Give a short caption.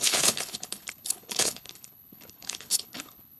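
Hockey card pack wrapper being torn open and crinkled in the hands.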